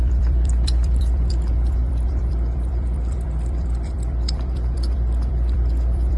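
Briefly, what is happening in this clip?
A kitten lapping water from a glass bowl: many small, irregular wet clicks, over a loud steady low hum.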